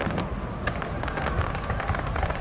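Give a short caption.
Aerial fireworks going off.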